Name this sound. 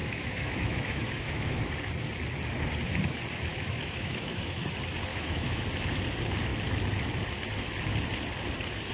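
ambient noise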